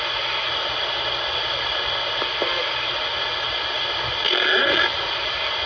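RadioShack pocket radio used as a ghost box, sweeping through FM stations with a steady static hiss, broken about four seconds in by a brief loud burst of sound from a passing station.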